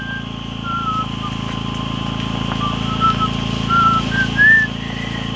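A string of short, clear whistled notes, some held level and some sliding up or down, loudest about four and a half seconds in, over a steady low hum.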